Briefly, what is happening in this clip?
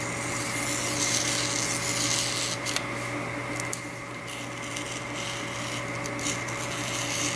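An X-Acto knife blade scratching through a foam sheet and the paper plan taped on top, cutting along a curved line.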